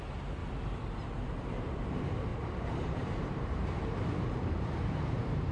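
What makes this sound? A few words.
road traffic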